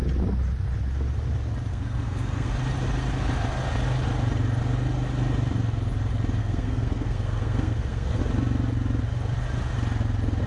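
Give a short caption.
ATV engine running steadily at trail speed, heard from the rider's seat, with tyre and rattle noise from the rocky dirt track.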